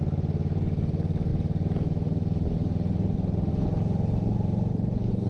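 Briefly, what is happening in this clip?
Kawasaki Vulcan 500's parallel-twin engine running through fishtail exhaust tips fitted with homemade silencers, heard from the saddle while riding at low speed. The note holds steady.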